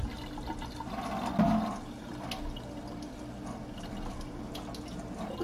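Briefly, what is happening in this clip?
Tap water running into a stainless steel kitchen sink while a plate is scraped and scrubbed.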